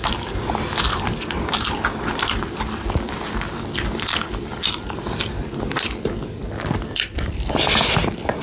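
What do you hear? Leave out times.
Close-up eating sounds of rice mixed with kadhi, eaten by hand: wet chewing and lip smacking, with many short clicks and fingers squishing the rice against a steel plate.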